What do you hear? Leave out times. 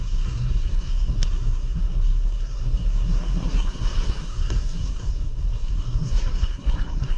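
ATV engine running steadily under way, its pitch rising and falling several times as the throttle is opened and eased off.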